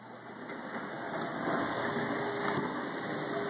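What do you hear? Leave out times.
Whirlpool dishwasher: faint dripping from the open tub.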